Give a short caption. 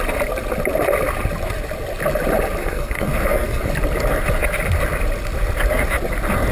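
Underwater sound picked up by a camera in the sea: a steady, muffled wash of water noise with scattered sharp clicks and crackles throughout.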